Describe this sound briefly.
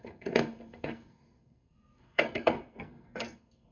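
Metal hand tools clinking and knocking: a wrench and sockets handled at a bonnet gas-strut mount. About eight sharp knocks come at uneven intervals.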